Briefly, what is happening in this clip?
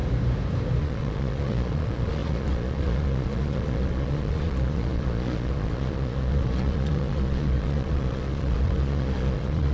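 Steady low rumble of background noise, like distant city traffic, with no distinct events.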